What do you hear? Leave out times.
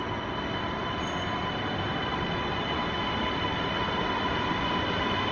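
E2-series Shinkansen train running out of the platform and gathering speed, a continuous rumble of wheels on rail.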